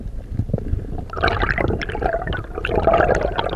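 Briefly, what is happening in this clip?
Heard underwater.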